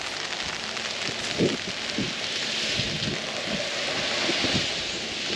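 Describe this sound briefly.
Steady rain falling on an open umbrella.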